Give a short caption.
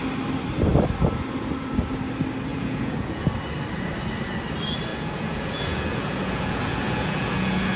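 Steady road traffic.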